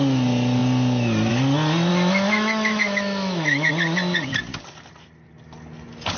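Sport motorcycle engine revved hard while the bike stands still, its pitch rising and falling with the throttle, until the sound drops away suddenly about four and a half seconds in. Near the end come two short, sharp noises as the bike lurches forward and goes down.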